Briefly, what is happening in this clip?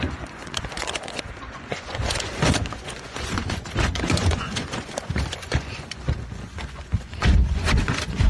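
Keys jangling with scattered clicks and knocks.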